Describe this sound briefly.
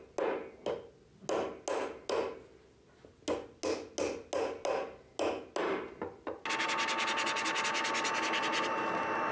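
A hammer driving a wooden wedge into the top of an axe handle through the head's eye to lock the head on.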